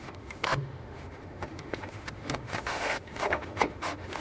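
Irregular light clicks, taps and scrapes of a small plastic plate being handled and pressed down so its snap clips seat. One sharper click comes under a second in, and a quick cluster follows in the second half.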